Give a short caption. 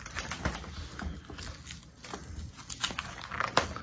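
Plastic binder sleeve pages crinkling and flapping as they are turned by hand, with scattered sharp clicks and soft rustles.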